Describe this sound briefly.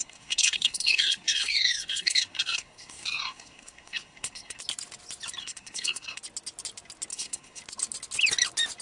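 Small birds chirping and twittering in quick, high, falling notes, with scattered light clicks.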